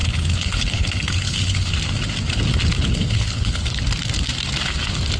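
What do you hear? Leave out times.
Dry grass burning, with dense, irregular crackling and popping over a steady low rumble.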